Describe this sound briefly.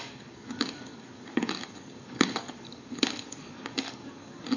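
Dry crunching as a pale lump of koksol is bitten and chewed.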